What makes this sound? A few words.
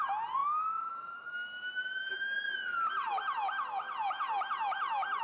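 police siren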